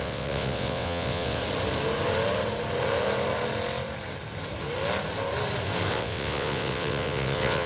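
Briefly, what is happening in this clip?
Several full-size pickup truck engines revving in a demolition derby. Their pitch rises and falls as the trucks accelerate, brake and ram one another, with a steady low rumble underneath.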